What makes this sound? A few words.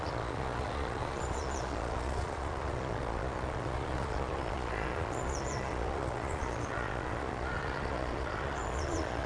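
bird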